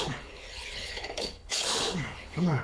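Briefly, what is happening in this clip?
Metal hand tools clinking and scraping as a bearing puller is worked to pull a stuck bearing out of a Jeep NSG370 six-speed's rear transmission housing. Scattered sharp clicks with a few short, louder scrapes.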